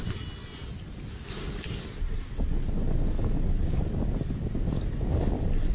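Wind buffeting the microphone: a low, uneven rumble that gets louder about halfway through, with a single sharp click just before the two-second mark.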